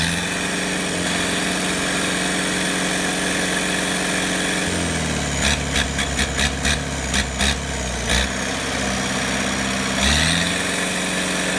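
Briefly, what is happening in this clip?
Yanmar US45 tractor's diesel engine being revved.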